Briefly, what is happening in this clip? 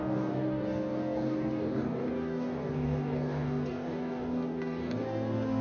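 Organ playing slow, sustained chords.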